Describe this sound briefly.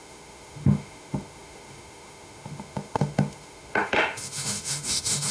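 A thump and a few knocks.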